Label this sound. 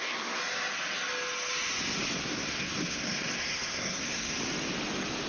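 steam locomotive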